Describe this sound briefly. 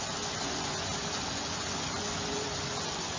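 Small garden waterfalls splashing steadily into a stone-lined pool: a continuous, even rush of water.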